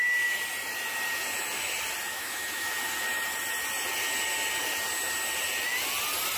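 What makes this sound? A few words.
vacuum cleaner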